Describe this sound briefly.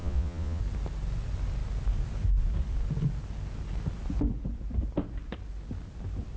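Steady low hum and rumble of an early 1930s film soundtrack.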